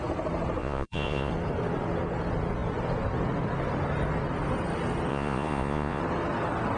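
Steady vehicle noise: an even rush with a low steady hum, cut off completely for an instant about half a second in.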